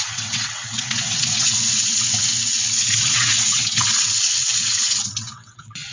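Kitchen tap running into a stainless-steel sink, the stream splashing over hands and a steel bowl as salted fish is rinsed. The running water stops abruptly about five seconds in.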